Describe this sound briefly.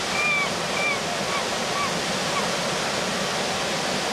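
Rushing river rapids, a steady roar of water.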